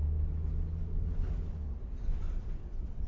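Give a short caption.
Cabin of a New Flyer D40LF diesel city bus on the move: the Cummins ISL9 engine running under road noise, with scattered brief knocks and rattles.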